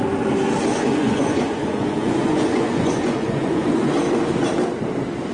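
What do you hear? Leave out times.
E259 series Narita Express electric train pulling away and accelerating past, its traction motors giving a rising whine. A few wheel clicks over rail joints are heard as the carriages pass.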